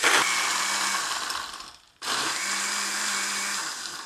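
Countertop blender run in two bursts of about two seconds each with a short break between, its motor and blades churning ice with coffee and rompope into an iced drink.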